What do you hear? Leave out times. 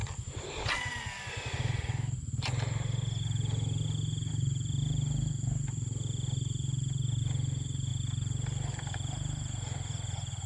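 Outdoor ambience with a low rumble that swells and fades and a steady, pulsing insect buzz, broken by a few sharp clicks from a baitcasting reel.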